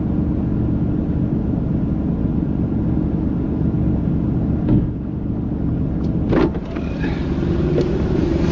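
Smart car's three-cylinder 1.0-litre engine idling steadily, then two sharp clunks of the car door about four and a half and six and a half seconds in, the second the loudest, after which more outside noise is heard.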